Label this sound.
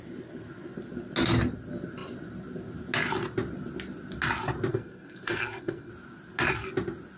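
ladle and pot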